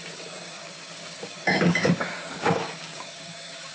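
Pots and dishes clattering in a kitchen sink while being washed: a quick run of sharp knocks a little under halfway in and one more about a second later, over a tap running faintly.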